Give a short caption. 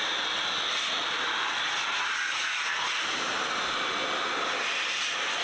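Handheld blower running steadily, blasting air and water off a truck's wet wheel and tyre to dry it.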